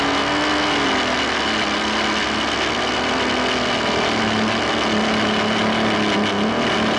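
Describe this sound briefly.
Biplane's piston engine and propeller droning steadily in flight, the pitch dipping and rising a few times.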